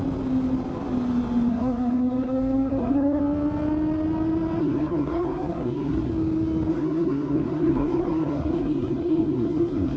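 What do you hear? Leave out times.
Kawasaki ZX-25R's 250 cc inline-four running at riding speed through an aftermarket Villain exhaust, its pitch slowly falling and rising with the throttle.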